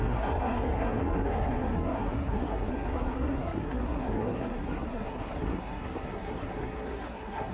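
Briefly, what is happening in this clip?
Dynamite blast in a rock face.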